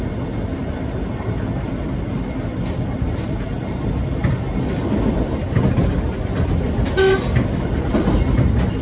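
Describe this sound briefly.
X'Trapolis electric train running at speed, heard from inside the carriage.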